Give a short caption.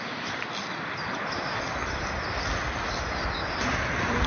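Outdoor pasture ambience: a steady hiss with faint, short, high chirps or clinks.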